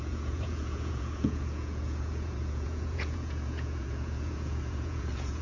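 Steady low hum with a couple of faint short knocks.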